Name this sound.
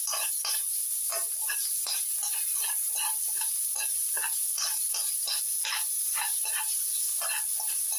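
stir-frying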